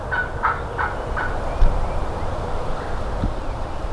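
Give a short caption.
Turkey yelping on a hunter's call.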